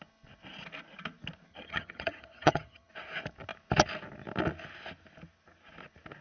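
Close handling noise: irregular scuffs and rustles right at the microphone, with two sharp knocks, about two and a half seconds in and again just before four seconds in.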